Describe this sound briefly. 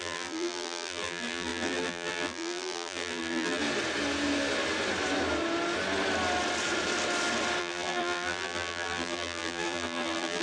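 Vitamix 5200 blender crushing frozen strawberries and yogurt.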